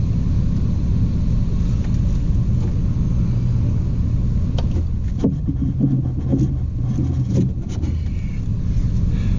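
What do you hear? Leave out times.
A steady low machine hum and rumble.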